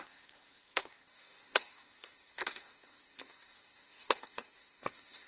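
A series of sharp, short knocks, about one a second and uneven in strength, over a faint background.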